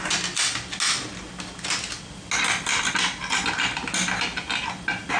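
Irregular light clicks and clinks of strips of coloured metal staples being handled and fitted into the small plastic storage drawer of a staple board, with two sharper clacks about half a second in and about three and a half seconds in.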